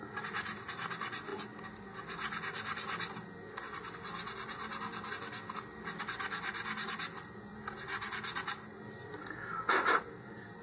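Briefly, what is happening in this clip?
Sanding sponge rubbed quickly back and forth on the edge of a laser-cut cardboard ring, taking off the nubs left by the laser cutting.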